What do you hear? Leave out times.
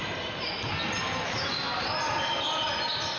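Live basketball game in a large gym: sneakers squeaking on the hardwood floor, the ball bouncing, and indistinct shouts and chatter from players and spectators.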